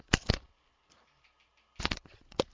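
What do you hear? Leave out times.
Handling noises.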